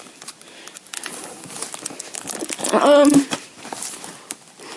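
DVD case being handled and turned over, with faint crinkling and small plastic clicks. About three seconds in comes one short vocal sound, a brief held note.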